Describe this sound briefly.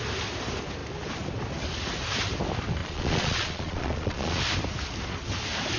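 Wind buffeting the microphone over choppy open sea, with waves washing and splashing around a small boat.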